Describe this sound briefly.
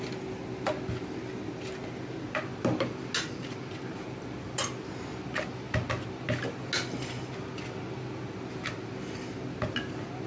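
Light clicks and knocks of kitchenware against a steel flour bowl and a wooden rolling board, as chapati dough is dusted with wheat flour and rolled out again, over a steady low hum.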